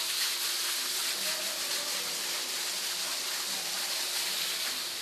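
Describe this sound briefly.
Indoor decorative water wall.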